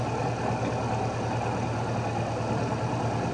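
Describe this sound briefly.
Milling machine running with an end mill taking a roughing cut about 2 mm deep into the side of a metal plate, a steady machining sound over the motor's hum.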